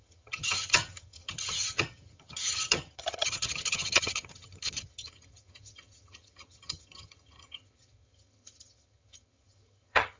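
Metal scraping and rasping in several strokes as hardware is worked loose on a snowmobile suspension skid's shaft. It is followed by faint clicks and one sharp knock near the end.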